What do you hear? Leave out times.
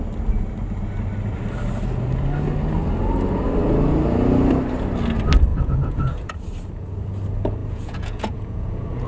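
Chevrolet Camaro ZL1's supercharged V8 heard from inside the cabin, easing off and revving up again several times as the car slows and accelerates.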